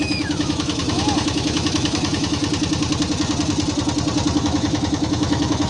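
Motorboat engine running steadily with a fast, even pulse.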